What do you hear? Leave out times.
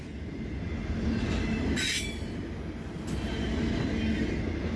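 A freight train of autorack cars rolling past close by, its wheels rumbling and clacking steadily over the rails.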